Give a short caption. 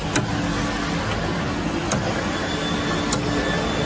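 About five short, sharp clicks and clinks, spread out, as a welding cable's twist-lock plug is worked into the output socket on a welding power source's front panel and turned tight. A steady low hum runs underneath.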